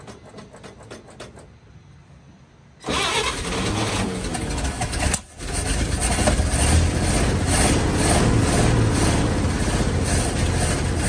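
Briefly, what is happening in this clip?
1953 GMC truck's inline-six engine being started after sitting for decades: several short, loud bursts and brief runs that fade out.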